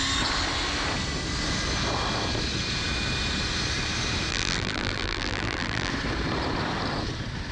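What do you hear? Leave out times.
KTM Freeride E-XC electric dirt bike's motor whining under full throttle.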